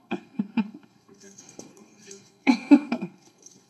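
A large dog making short vocal sounds while it plays with a cat: a few brief ones in the first second and a louder burst about three seconds in.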